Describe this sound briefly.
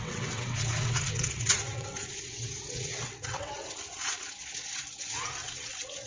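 Thin clear plastic bag crinkling and crackling as fingers work it open.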